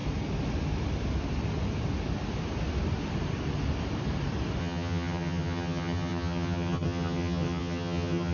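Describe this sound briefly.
Steady rushing of a river's rapids and waterfall, an even roar of water with no distinct events.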